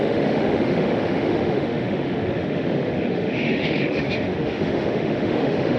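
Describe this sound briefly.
Ocean surf breaking and washing onto the shore, a steady rush of waves.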